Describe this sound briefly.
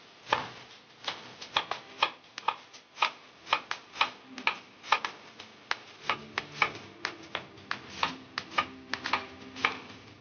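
Kitchen knife slicing carrots and lotus root on a wooden cutting board.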